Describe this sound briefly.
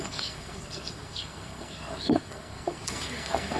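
Small birds chirping in short, scattered high calls.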